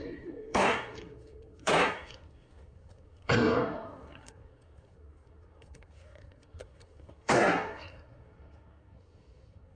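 Four sharp bangs at uneven intervals, each ringing out and dying away over about a second. The last, about seven and a half seconds in, is the loudest.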